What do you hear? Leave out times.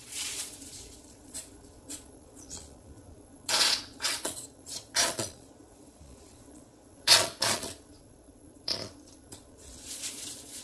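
Plastic squeeze bottle of French's yellow mustard squeezed over raw chicken in a plastic bowl: several short squirts at uneven intervals.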